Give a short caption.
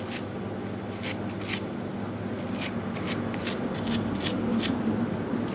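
Scrubbing grime off a 1958 Harley-Davidson Sportster's aluminium engine crankcase by hand.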